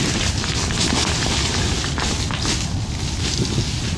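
Rustling and crackling of dry undergrowth and clothing as people shift about on foot, with a few sharp clicks.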